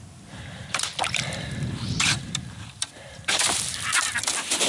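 A string of about eight irregular sharp clicks and crunches, the last few coming closer together, over a low rumble.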